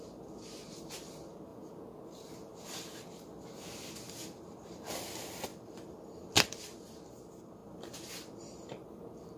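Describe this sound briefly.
Metal fork clicking against dishes as food is handled.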